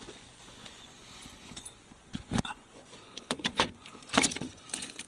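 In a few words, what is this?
climbing noise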